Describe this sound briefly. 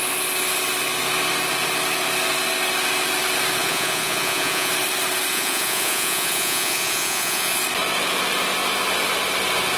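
A few sharp clicks and knocks of metal handled at a bench vise.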